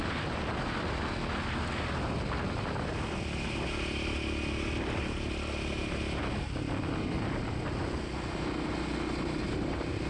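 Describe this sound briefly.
Motorcycle engine running at a steady cruising speed, largely buried under heavy wind buffeting on the microphone.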